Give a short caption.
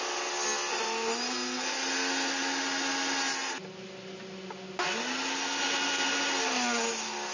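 Table saw running and cutting a groove along a pine board, the motor's pitch sagging repeatedly as the blade bites into the wood and recovering as the load eases.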